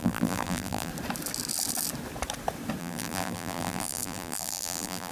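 Rubber base pad of an AirPort Time Capsule being peeled off its glue with a butter knife: faint crackly tearing of the adhesive in two short spells, about one and a half seconds in and again about four and a half seconds in, with small scattered ticks between.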